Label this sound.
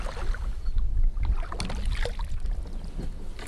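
paddle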